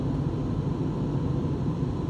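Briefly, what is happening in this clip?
Steady cabin noise of a jet airliner in flight, heard from a window seat: the dull rush of the engines and airflow, with a faint steady whine.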